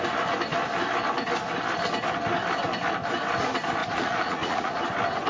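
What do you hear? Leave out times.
Economy 5 HP single-cylinder antique gas engine running at slow speed, its flywheels turning.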